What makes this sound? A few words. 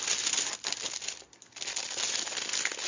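plastic wrap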